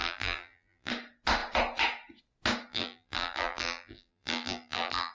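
Palms slapping bay rum aftershave onto a freshly shaved face: about sixteen sharp slaps in quick runs of two to four.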